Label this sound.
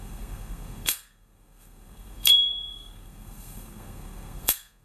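lighter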